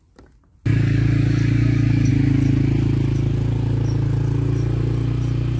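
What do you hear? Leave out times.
A piece of firewood dropped onto a wooden trailer bed with one sharp knock.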